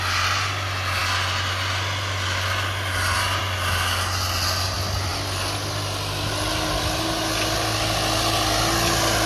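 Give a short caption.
New Holland TT4.75 tractor's diesel engine working steadily under load while pulling a tillage implement through the soil.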